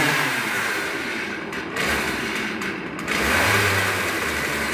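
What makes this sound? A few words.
chainsaw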